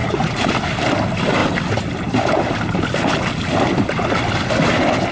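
Light, irregular splashing and sloshing of shallow muddy water as hands grope through it, with small scattered splats and crackles.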